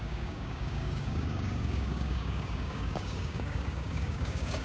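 Low, steady rumble of road traffic, swelling a little around one and a half seconds in.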